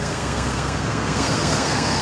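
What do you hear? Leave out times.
Road traffic.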